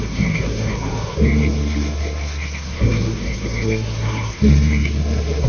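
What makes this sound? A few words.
frog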